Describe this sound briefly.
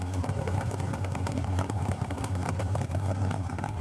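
Pontiac Fiero dragster's engine running at a steady idle, with no revving.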